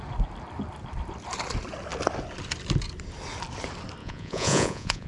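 Baitcasting reel being cranked and the rod handled while a hooked bass is reeled in: scattered light clicks and knocks, with a short rushing noise about four and a half seconds in.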